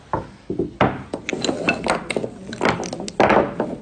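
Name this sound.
wooden tools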